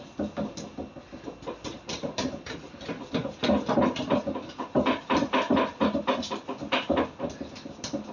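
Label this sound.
dough handling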